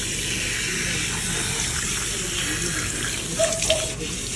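Water running steadily from a pull-down sink sprayer, splashing over a wet capuchin monkey and into the sink basin.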